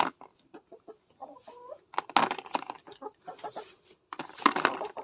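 Chickens clucking in short bursts, with a brief pitched call just under one and a half seconds in.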